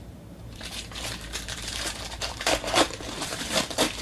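A foil baseball card pack wrapper being torn open and crinkled by hand. It starts about half a second in, as a run of sharp crackles and crinkles.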